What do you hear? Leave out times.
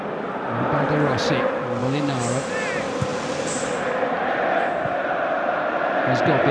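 Stadium crowd of football fans chanting and singing, the massed voices swelling and fading in long waves.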